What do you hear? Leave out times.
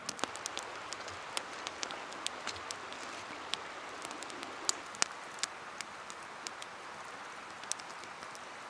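Steady rain falling, with many irregular sharp drop hits over it.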